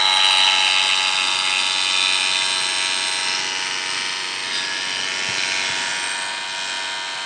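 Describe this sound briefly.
Hand-held electric blow dryer running steadily, a motor hum under a rush of air, drying wet watercolour paint on paper.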